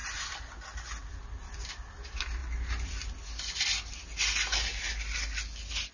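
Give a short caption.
Small black card-stock tiles being handled on a wooden tabletop: paper sliding and rubbing over paper and wood in a run of short rustles.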